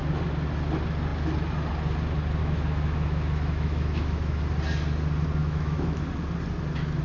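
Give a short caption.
Steady low hum of an engine running at idle, unchanging throughout.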